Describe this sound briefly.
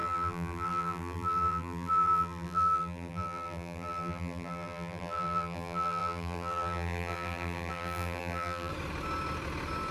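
Tractor-trailer backup alarm beeping at a steady, regular pace on one pitch as the rig reverses, over the low running of the truck's engine.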